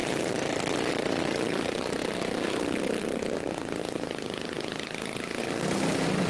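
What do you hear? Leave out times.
Several racing lawnmowers with single-cylinder overhead-valve engines running hard in a pack.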